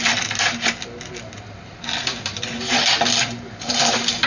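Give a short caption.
Rummaging off camera.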